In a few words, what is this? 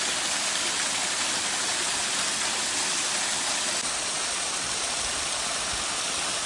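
waterfall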